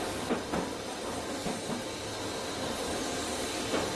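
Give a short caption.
Tokyu Setagaya Line 300-series tram running along the track, heard from inside the cab: steady wheel-on-rail rumble with a few sharp clicks.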